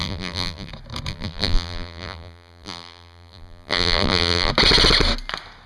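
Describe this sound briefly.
Airsoft electric gun firing full-auto in three long bursts of rapid shots.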